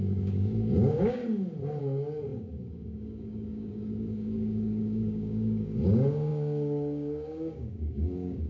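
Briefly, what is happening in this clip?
Kawasaki ZX-25R's 250 cc inline-four engine being revved in quick throttle blips, settling to a steady idle in between.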